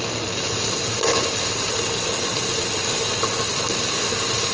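Spiced paste with bell pepper pieces sizzling steadily in a frying pan, with one sharp click about a second in and a faint tick near the end, as green bell pepper pieces go into the pan.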